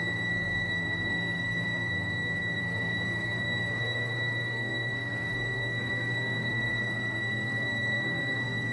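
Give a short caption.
Truck's low-air warning buzzer sounding continuously as one steady high tone, the loudest sound, over the tractor's diesel engine held at fast idle.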